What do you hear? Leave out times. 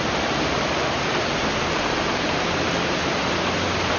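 Steady rain falling, an even hiss of drops with no pauses.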